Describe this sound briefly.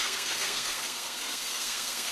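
High-velocity pet dryer blowing air in a steady hiss.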